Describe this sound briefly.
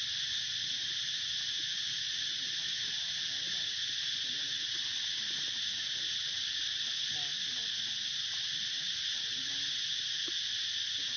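Chorus of insects making a steady, high-pitched drone that does not break.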